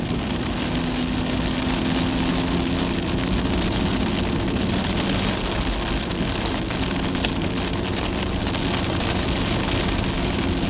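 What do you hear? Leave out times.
Cabin noise inside a Mazda RX-8 driving in torrential rain: steady hiss of tyres on the soaked road mixed with rain striking the car, under the hum of the rotary engine.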